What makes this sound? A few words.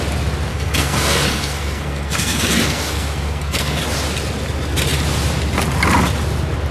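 rake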